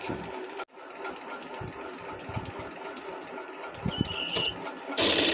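Sewing machine stitching in a short, fast, loud burst near the end, with a brief high tone shortly before it; before that only faint background noise.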